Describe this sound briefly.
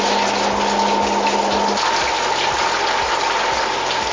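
Milk gushing steadily out of an aluminium churn into a cloth-covered vat, over the steady hum of dairy machinery.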